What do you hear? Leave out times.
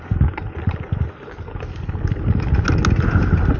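Wind buffeting the microphone of a handlebar-mounted action camera on a moving mountain bike, a loud rushing rumble, mixed with the bike clicking and clattering over a dirt and gravel track.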